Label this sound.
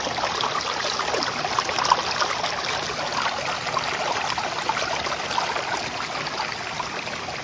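stream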